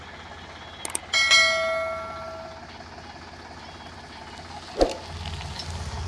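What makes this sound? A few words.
tractor engine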